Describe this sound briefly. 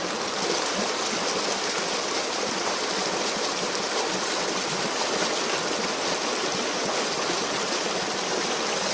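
Muddy storm runoff rushing along a street gutter as a steady rush of water.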